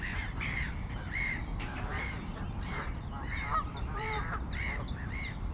Soundscapes > Nature
An ambience recording at Middleton Lakes, Staffordshire. Day time. Recorded with a Zoom F3 and 2 Em272Z1 Omni directional mics.
birds, field, nature, recording